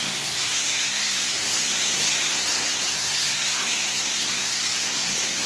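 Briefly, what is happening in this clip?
Torrential rain hammering on a flooded street, with runoff pouring off a roof edge: a loud, steady, dense hiss.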